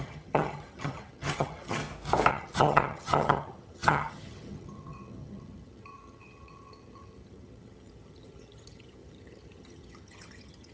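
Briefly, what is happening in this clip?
A kitchen knife slices fresh ginger root on a wooden cutting board.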